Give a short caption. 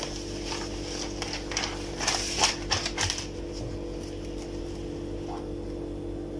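Light handling sounds as stuffed qatayef are pinched shut and set down on a board.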